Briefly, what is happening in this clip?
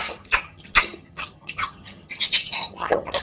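Close-miked mouth sounds of eating curry with rice by hand: biting and wet chewing.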